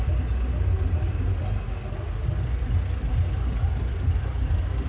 Rottmayrstraße, Laufen, Deutschland - Dissolving Carnival – End of the Procession?
The waggons and orchestras are supposed to dissolve in this narrow street and end their traditional carnival procession. But they just don't. The Bavarian samba band insists on playing on, a foghorn honks and finally gives way to the distorted bass from loudspeakers. Acoustically, the medieval street works like an intimate boombox.
Laufen, Germany, 13 February 2018, 16:00